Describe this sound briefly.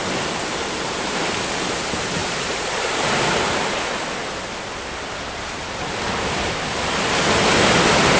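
Ocean surf breaking and washing up a beach.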